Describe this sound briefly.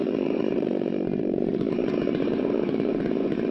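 Two-stroke chainsaw with a long 36-inch bar cutting into a stump, its engine revs wavering up and down under load.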